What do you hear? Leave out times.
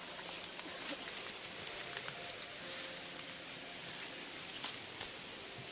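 Steady, unbroken high-pitched drone of forest insects, with a few faint scattered clicks over it.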